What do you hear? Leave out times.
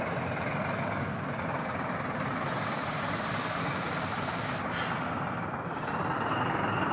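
Heavy diesel engine of a mobile crane running steadily.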